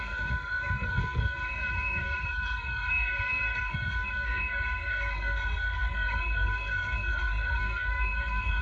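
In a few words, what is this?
crossing bell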